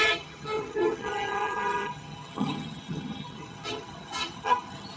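Road vehicle horns honking: a quick run of short toots, then a longer honk about one and a half seconds in, and a few more short toots near the end, as buses and trucks load onto a river ferry.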